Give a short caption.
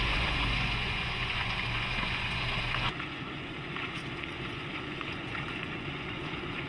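Nissan Navara NP300's 2.3-litre four-cylinder turbodiesel running at low revs as the pickup drives slowly across a steep side slope, its pitch rising and falling a little.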